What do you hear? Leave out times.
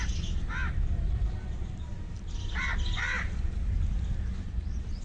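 Outdoor bird calls.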